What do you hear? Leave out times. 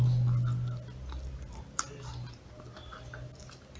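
Close-up chewing and mouth sounds of a person eating crispy smashed fried chicken and rice by hand, with small wet clicks and crunches throughout.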